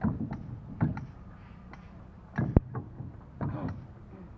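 Quarried stone blocks being loaded by hand onto a truck bed, clacking and knocking against the stones already stacked there. There are about five irregular knocks, the sharpest and loudest about three seconds in.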